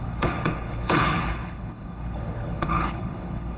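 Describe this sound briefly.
Kitchen knife knocking on a cutting board in a few irregular chops.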